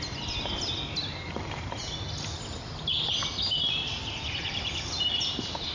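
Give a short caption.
Woodland songbirds singing in a dense, continuous chorus of overlapping trills and chirps.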